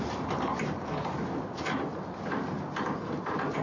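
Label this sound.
socket ratchet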